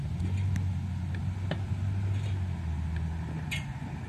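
A steady low motor hum, like a vehicle engine running, with a few sharp clicks and knocks. The loudest knock comes near the end, and they fit an aluminium ladder knocking against the roof edge.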